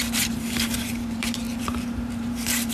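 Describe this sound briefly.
Baseball trading cards being flipped through by hand, each card slid off a stack and tucked behind it: soft irregular slides and flicks of card stock, with a few sharper ticks. A steady low hum runs underneath.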